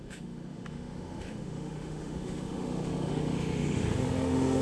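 Motorcycle engine approaching, growing steadily louder.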